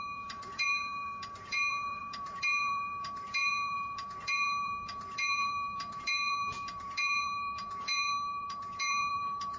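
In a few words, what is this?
train bell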